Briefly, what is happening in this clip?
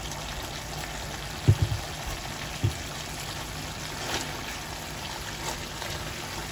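Hot sauce simmering in a nonstick frying pan, a steady bubbling hiss.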